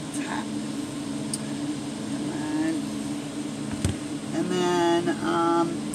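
A steady low machine hum runs throughout, with a single sharp click about three and a half seconds in. Near the end, a woman's voice holds a note for about a second.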